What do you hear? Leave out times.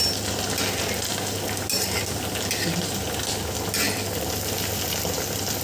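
Sabudana cutlets deep-frying in hot oil.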